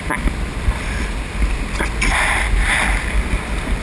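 Wind buffeting the microphone of a camera on a parasail harness, a steady low rumble with a sharp click about a third of a second in and a louder whoosh about two seconds in.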